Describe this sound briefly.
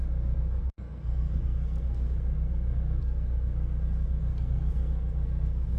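Diesel engine of a tracked excavator idling steadily, a low, even hum.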